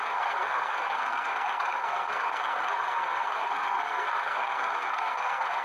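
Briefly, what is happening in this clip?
Recorded Class 31 diesel locomotive sounds from a LokSound 5 DCC decoder, played through a small 26x14x7mm speaker in a Hornby model.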